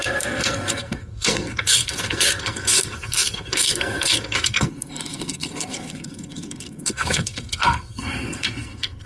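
Sharp metallic clicks and clinks of hand tools and small parts being worked on an engine, about two a second for several seconds, then a few scattered clicks near the end.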